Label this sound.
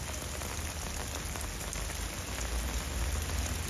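rain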